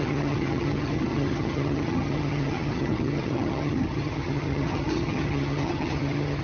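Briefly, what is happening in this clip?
Diesel locomotive heard from inside its cab running at speed: a steady engine drone with the rumble of wheels on rail.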